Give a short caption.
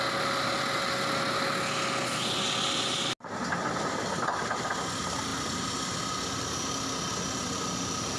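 Tracked rock drill rig running steadily close up, its engine and compressor giving a droning whine.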